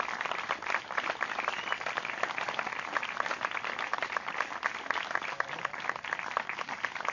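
Audience applauding: many hands clapping in a dense, steady crackle.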